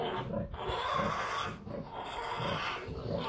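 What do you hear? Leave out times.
Red Wattle piglets squealing and squeaking as they jostle at a sow's teats while she nurses, with short grunts in between.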